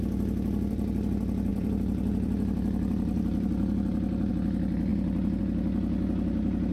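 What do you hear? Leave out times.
Aprilia Tuono V4's V4 engine idling steadily through an SC Project carbon slip-on exhaust.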